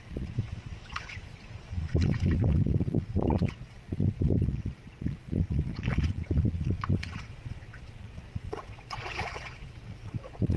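Hands sloshing and splashing through shallow muddy water in uneven bursts while groping for fish in the mud, with a brighter splash about eight and a half seconds in.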